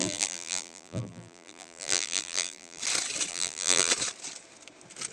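Thin clear plastic bag crinkling and rustling as hands grip and handle it, in irregular bursts.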